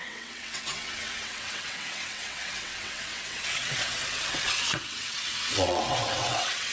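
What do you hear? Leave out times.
Meat chops sizzling as they fry in a hot pan, a steady hiss.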